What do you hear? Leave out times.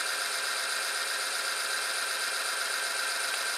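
Oil film-strength test machine under heavy load: the electric motor drives the steel ring against the test sample in hot engine oil, giving a loud, steady screeching whine with several tones.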